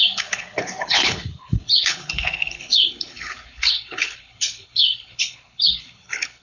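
Nylon fabric panel rustling and plastic poles and connectors clicking as the fort is taken apart by hand: a string of irregular short clicks and swishes.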